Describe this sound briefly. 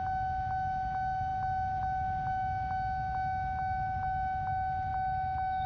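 Railway level-crossing warning alarm sounding one steady, unbroken high tone while the barrier is down.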